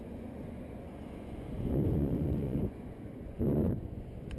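Wind buffeting a bicycle-mounted action camera's microphone as the bike rides along a street, with passing car traffic under it. There are two louder gusts, about two seconds in and near the end.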